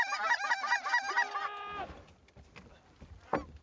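Goose calls blown rapidly, many overlapping honks and clucks with one held note, that stop abruptly about two seconds in. After that only a faint low rumble and one short call.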